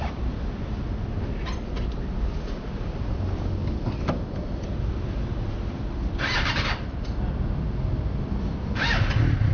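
Motorcycle engine running steadily with a low rumble, and two short hissing noises, about six and a half and nine seconds in.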